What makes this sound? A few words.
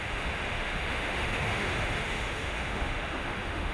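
ocean waves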